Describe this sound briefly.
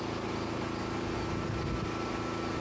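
An engine running steadily at idle, a constant hum with a few steady pitches.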